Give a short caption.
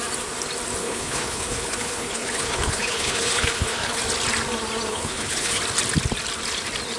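Honeybees buzzing steadily around an open hive, with sugar syrup trickling from a plastic jug into a hive-top feeder. A few light knocks sound through it.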